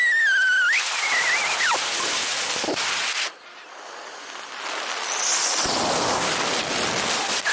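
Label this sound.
wind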